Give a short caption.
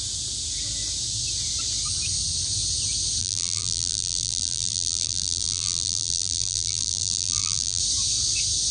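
A steady, high-pitched chorus of cicadas, running without a break, with many short chirps scattered through it.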